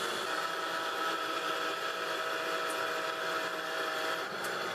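A low-powered countertop jug blender running steadily, its motor whirring at constant speed as it blends bananas and cream into a smooth mix.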